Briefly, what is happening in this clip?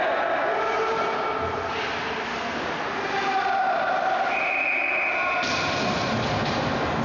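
Ice hockey play heard from rinkside: players calling and shouting to each other, with scattered knocks of sticks, puck and boards.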